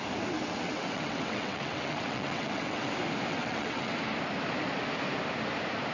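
Steady rush of whitewater from a river rapid's standing wave.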